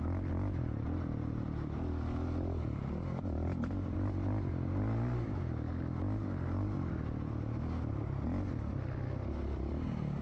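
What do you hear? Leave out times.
Sport quad (ATV) engine running hard over a dirt track, its pitch rising and falling again and again as the rider works the throttle, heard from the rider's seat.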